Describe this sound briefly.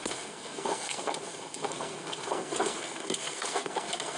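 Road noise as a steady hiss inside a moving vehicle on a rough street, with scattered sharp knocks and rattles.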